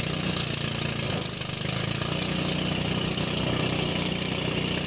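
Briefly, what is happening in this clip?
Engine-driven rice threshing machine running steadily while rice stalks are fed into its drum, a continuous engine hum under a steady rushing noise.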